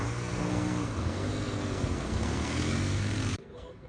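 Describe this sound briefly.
Royal Enfield 650 parallel-twin motorcycles running loudly as they ride up, with voices over the engine sound.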